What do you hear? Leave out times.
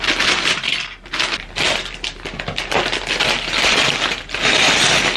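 A plastic bag full of small LEGO bricks being handled and opened: the bag crinkles and rustles while the loose plastic bricks rattle and clatter inside it, in irregular bursts.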